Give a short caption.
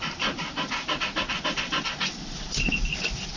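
A hunting hound panting rapidly in an even rhythm of short breaths.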